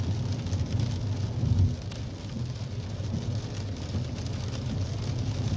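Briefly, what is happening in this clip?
Inside a moving car in the rain: a steady low rumble of the engine and tyres on the wet road, with an even hiss of rain and spray.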